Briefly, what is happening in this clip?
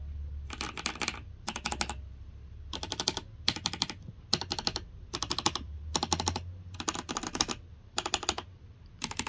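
Newmen GM326 mechanical keyboard being typed on: quick runs of keystrokes and spacebar taps.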